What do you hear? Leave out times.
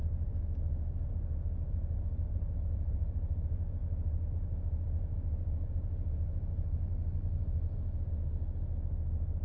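Truck engine idling, a steady low rumble heard from inside the cab while the vehicle stands in traffic.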